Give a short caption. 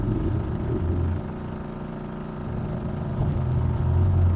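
Recording presented as a radio-telescope capture of a strange signal.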